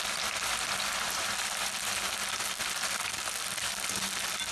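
Sliced onions frying in hot oil in a kadhai: a steady, dense crackling sizzle as they begin to brown.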